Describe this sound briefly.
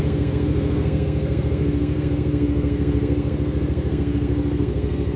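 Yamaha FZ-07's parallel-twin engine idling steadily after a fresh start.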